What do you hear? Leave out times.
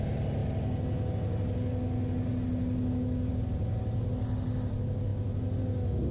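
Tow truck's engine running at a steady pitch with a constant whine while the truck loads a dead van.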